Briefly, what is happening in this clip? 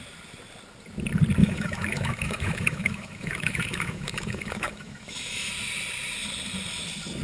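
Scuba regulator exhaust bubbles, heard underwater.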